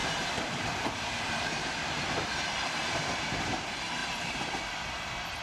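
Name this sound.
train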